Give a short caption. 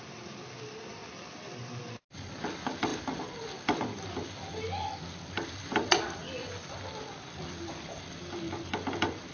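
Beef kidneys with tomato and peppers sizzling in a frying pan.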